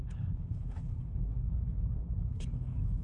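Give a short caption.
Low steady rumble of a car heard from inside its cabin, with a few faint clicks scattered through it.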